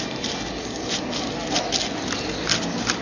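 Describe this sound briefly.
Rubber bands being stretched and snapped around a smartphone lying on bubble wrap, clamping its freshly glued replacement screen: scattered small clicks and plastic crinkles.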